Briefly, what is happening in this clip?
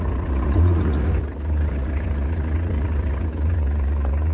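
A 17-year-old vehicle's engine idling with a steady low drone. A few faint clicks sound over it.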